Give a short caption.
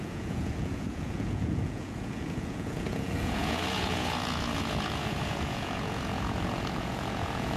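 Paramotor trike's engine and propeller running.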